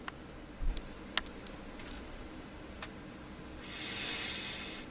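A few scattered single clicks of a computer keyboard and mouse, with a soft hiss lasting about a second about three and a half seconds in.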